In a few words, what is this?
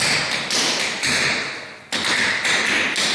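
tap shoes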